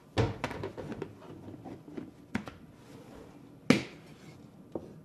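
Metal slotted spoon scooping fried dough pieces out of hot oil, clicking and knocking against a cast-iron pan: a quick run of clicks in the first second or so, single knocks later, and the loudest knock about four seconds in.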